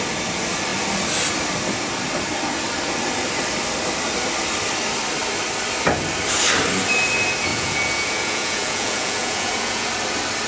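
Steady hiss of steam from a standing Southern Railway Schools Class steam locomotive, with a single sharp knock about six seconds in.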